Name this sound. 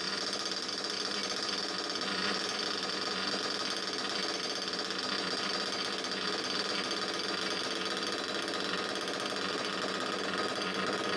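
nitro RC engine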